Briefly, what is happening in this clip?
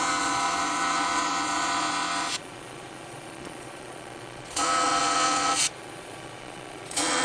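AC TIG welding arc on an aluminum fuel cell, buzzing steadily.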